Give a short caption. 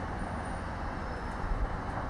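Class 185 Siemens Desiro diesel multiple unit running in slowly and drawing to a stop at a platform: a steady diesel engine and wheel rumble.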